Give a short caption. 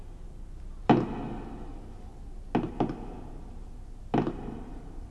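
Slow footsteps on a wooden floor.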